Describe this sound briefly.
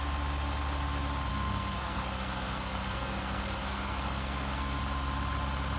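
Ford 4610 tractor's three-cylinder diesel engine running steadily, driving a wheat thresher through its PTO shaft. A thin steady high-pitched whine runs over the low engine note.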